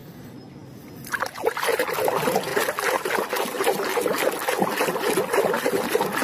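A hand swishing and sloshing a plastic toy through muddy water in a plastic tub to wash the mud off. It starts about a second in, as a continuous run of small splashes.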